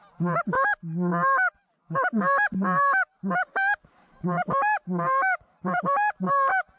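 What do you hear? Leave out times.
Hand-blown goose call calling to passing geese.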